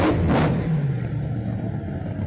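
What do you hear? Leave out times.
Monster truck engines revving hard at close range, with rising and falling pitch as the throttle is worked.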